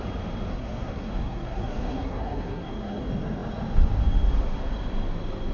Oldenburg Hbf - main station, hall ambience
Oldenburg Hbf, main station, hall ambience
(Sony PCM D50, DPA4060)
Oldenburg, Germany, 14 September